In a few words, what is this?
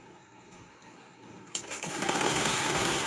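sewing machine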